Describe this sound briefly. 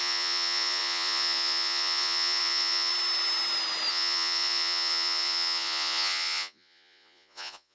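Cordless drill driving a self-tapping screw into the steel pipe of a greenhouse frame.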